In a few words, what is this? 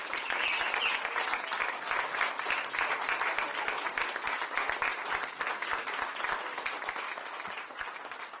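applause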